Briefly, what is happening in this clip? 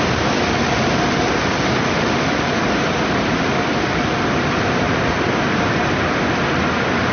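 Tunnel car wash running: a loud, steady rush of spraying water and spinning cloth brushes on a car, with a faint steady whine running through it.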